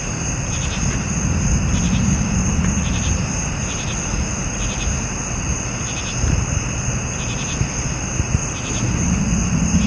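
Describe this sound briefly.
Night insects chirping steadily.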